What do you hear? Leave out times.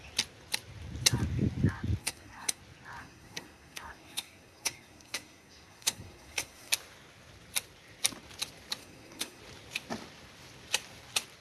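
Hand hedge shears clipping a ficus topiary.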